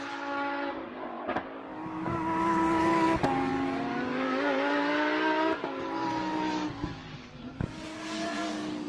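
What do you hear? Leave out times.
Lamborghini Huracán Super Trofeo's naturally aspirated 5.2-litre V10 revving hard on track, its pitch climbing and dropping with each shift.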